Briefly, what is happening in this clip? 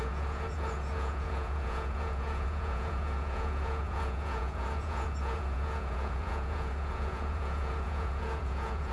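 Ursus tractor's diesel engine running steadily at road speed, heard from inside the tractor's cab.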